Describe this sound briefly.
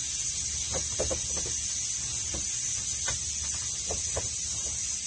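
A steady high-pitched hiss runs throughout.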